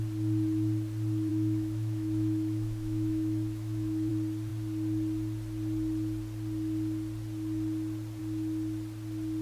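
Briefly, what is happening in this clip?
Venus-tuned Tibetan bell ringing on in a long sustained tone, a low hum under a higher note.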